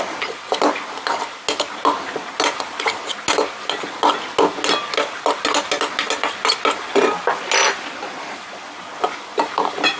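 A kitchen utensil clicking, tapping and scraping against a glass jar and filling funnel as grated quince is spooned in: a quick, irregular run of clinks, a few a second, with one longer scrape a little past the middle and fewer taps near the end.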